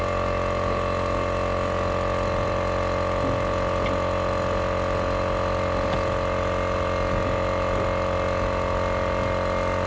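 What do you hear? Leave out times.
Small air compressor running steadily, pumping compressed air down the well pipe to the rinsing sludge pump that washes the pipe down.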